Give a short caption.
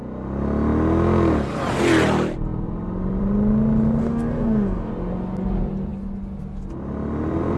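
Supercharged 6.2-litre HEMI V8 of a Dodge Durango SRT Hellcat driven hard on a track, the engine note climbing and easing off again and again as it accelerates and lifts. Several fast pass-bys sweep past, and the sound changes abruptly between shots.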